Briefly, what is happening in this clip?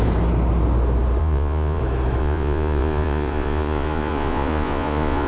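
Truck engine running steadily with a low hum that shifts in pitch a couple of times.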